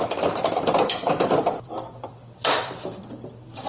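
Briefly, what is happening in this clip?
Plastic accordion side panel and its bracket being slid and fitted onto a Dreo window air conditioner: clattering plastic rattles and clicks.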